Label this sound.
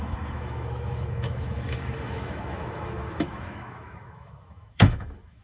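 door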